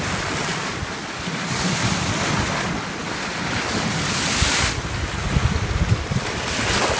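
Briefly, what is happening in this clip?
Water rushing and splashing along the hull of a sailing yacht under way, swelling and easing in uneven surges, with wind buffeting the microphone.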